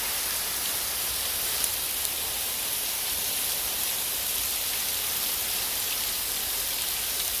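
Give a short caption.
Thin waterfall pouring off a rock bluff and splashing onto boulders below: a steady, even hiss of falling water.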